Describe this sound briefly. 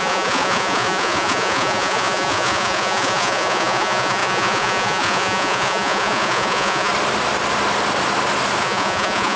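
Steady engine drone with a low hum, over a continuous wash of motorway traffic noise.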